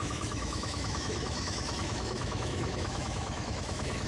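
Pressure-washer machine running steadily, with a fast, even pulsing over a low rumble and the hiss of water spray.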